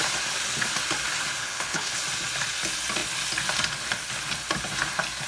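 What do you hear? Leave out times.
Food sizzling in a stainless steel skillet while a wooden spoon stirs it, with many small clicks and scrapes of the spoon against the pan.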